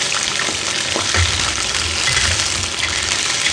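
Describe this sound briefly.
Fresh crawfish going into hot oil in a black iron wok.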